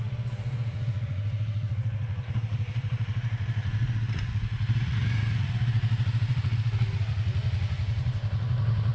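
2020 Yamaha MT-03's parallel-twin engine running at low speed, getting louder as the motorcycle comes closer, with a brief rise and fall in revs midway. The engine sound cuts off suddenly near the end.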